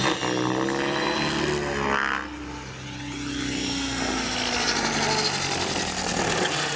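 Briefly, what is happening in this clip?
Align T-Rex 600E electric RC helicopter flying aerobatics: its rotor blades and electric motor run loudly, the pitch sliding up and down again and again.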